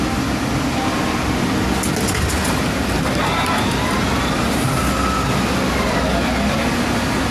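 Doosan Puma 240MS CNC turning center running under power: a steady machine hum with a cluster of sharp clicks about two seconds in, then a faint whine rising and falling as the turret slides move and the spindle turns.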